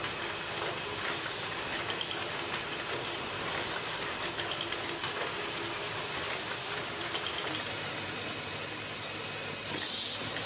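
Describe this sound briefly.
Automated micro switch production and assembly machinery running: a steady dense hiss with a low hum underneath.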